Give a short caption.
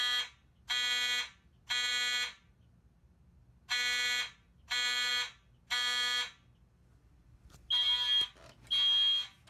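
Simplex fire alarm horns and horn strobes sounding together in groups of three short blasts with a pause between groups, the temporal-3 evacuation pattern of a fire alarm system in alarm.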